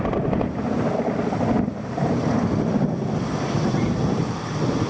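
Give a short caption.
Thunder in one long rolling peal, rumbling and crackling over steady rain.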